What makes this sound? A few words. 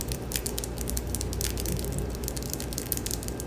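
finger rubbing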